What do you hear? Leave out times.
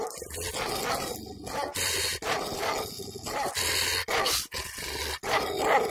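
Kangal shepherd dog barking repeatedly at close range, loud barks following one another with only short gaps, in an angry warning at the person in front of it.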